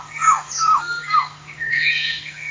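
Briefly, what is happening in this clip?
Several forest birds calling at once.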